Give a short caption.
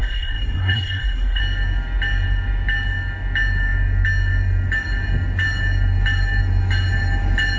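EMD F40PH-3C diesel locomotive approaching at the head of a commuter train, its low engine rumble growing steadily louder as it nears.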